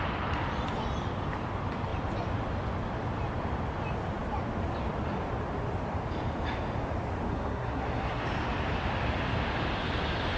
Xindian District, New Taipei City - Small woods
Small woods, Visitor, Traffic noise, Construction noise
Zoom H4n +Rode NT4
Xindian District, New Taipei City, Taiwan, 20 December 2011